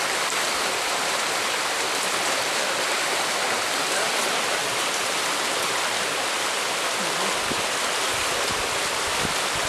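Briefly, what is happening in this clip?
A river rushing steadily, an unbroken hiss of flowing water.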